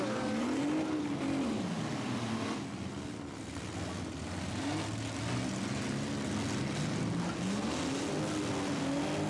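Several compact pickup truck engines revving hard, their pitch rising and falling again and again and overlapping, as the demolition-derby trucks push and ram in the mud.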